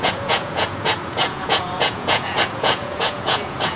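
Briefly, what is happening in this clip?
A European hedgehog's courtship huffing.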